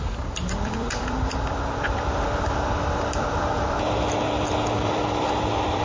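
Switching power-supply battery charger's cooling fan spinning up as the charger takes load: a hum that rises in pitch about half a second in and then holds steady, growing to a fuller whir about three and a half seconds in. A few sharp clicks from the charging leads being handled.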